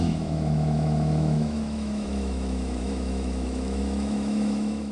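Porsche 911 GT3 Touring's naturally aspirated 4.0-litre flat-six starting up. It catches with a rev flare that drops quickly, settles into a steady fast idle, and fades out near the end.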